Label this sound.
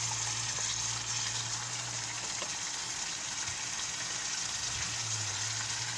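sizzling gravy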